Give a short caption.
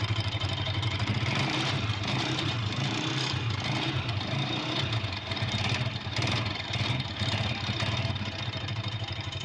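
Honda CG 125 single-cylinder engine idling, heard close to the cylinder head, with a fast, even clatter over the idle. The noise comes from a loose flywheel (magneto rotor) whose welded hub repair has broken, letting it wobble.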